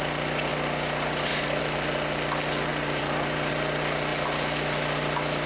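A fire engine's motor running at a steady speed to drive its pump: a constant drone with an even hiss over it.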